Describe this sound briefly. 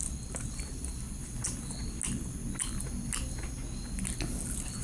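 A person chewing chicken and rice close to the microphone.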